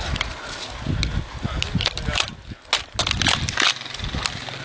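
Airsoft gunfire: a scatter of sharp, irregular pops and snaps, mostly in the second half.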